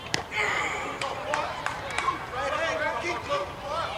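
A Little League pitch popping into the catcher's mitt once, sharply, about a third of a second in, for a called strike. Voices of players and spectators calling out follow over the field.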